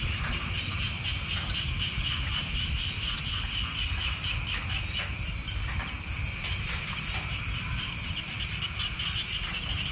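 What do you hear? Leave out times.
Evening chorus of crickets and other insects: steady high-pitched trilling, with several overlapping, rapidly pulsing trills coming and going, over a faint low rumble.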